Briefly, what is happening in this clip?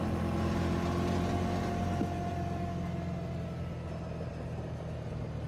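Off-road side-by-side's engine running under steady throttle, heard from inside the cab, with a low drone and tyre rumble on gravel. The engine pitch climbs slowly.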